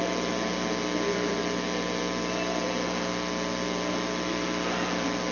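Steady electrical hum with a background hiss; no other distinct sound stands out.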